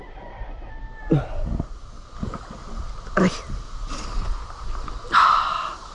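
A rooster crowing briefly near the end, over a steady low rumble and a few short voice sounds.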